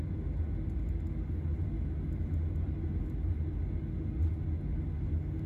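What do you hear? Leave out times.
Steady low cabin rumble of a Boeing 737-900ER taxiing, its CFM56-7B jet engines running, heard inside the cabin.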